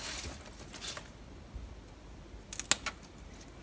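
Water spinach (morning glory) being handled and snapped by hand: a soft rustle of leaves at first, then a couple of sharp, crisp snaps of stems about three quarters of the way through.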